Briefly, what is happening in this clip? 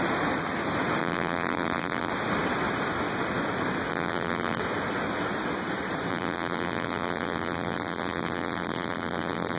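Waterfall and the creek below it rushing in full flow after heavy rain: a steady, unbroken noise of falling and running water.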